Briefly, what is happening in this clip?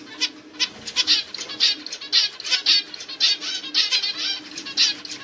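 Male zebra finch chirping.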